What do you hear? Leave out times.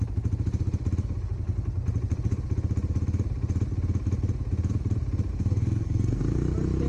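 2002 Honda XR100's single-cylinder four-stroke engine running with the choke on, idling way too high.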